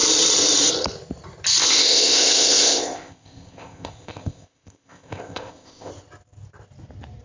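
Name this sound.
faucet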